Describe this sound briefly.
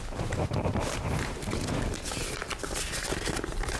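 Folded sheet of paper being handled and unfolded.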